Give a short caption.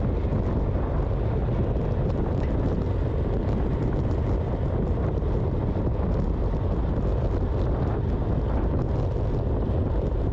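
Steady wind rushing over the microphone of a camera on a road bike riding at speed.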